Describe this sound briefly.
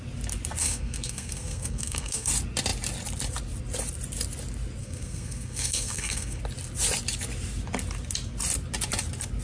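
Kawaii Slime Company Mango Strawberry Sunrise slime, a slime with small beads mixed in, being stretched, folded and squished by hand, making lots of small pops and clicks at irregular intervals, a few sharper than the rest.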